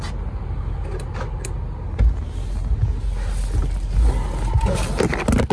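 Getting into a car's driver's seat: a steady low rumble with a few light clicks, then a cluster of louder knocks and bumps near the end.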